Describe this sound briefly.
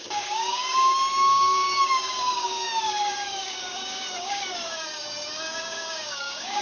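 Small high-speed rotary tool grinding and polishing the steel hammer head.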